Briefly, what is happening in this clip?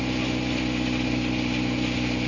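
Engine-driven mobile grain thresher running steadily at constant speed: a continuous engine hum with a hiss of grain and air from the machine.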